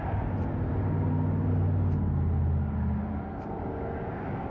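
An engine passing close by: a low, even hum that builds early on and fades after about three seconds, over a steady rushing noise.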